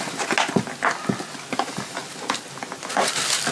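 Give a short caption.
Thin plastic shrink-wrap crinkling as it is peeled off a cardboard phone box, in irregular sharp crackles and clicks.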